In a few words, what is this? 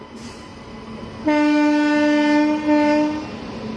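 train horn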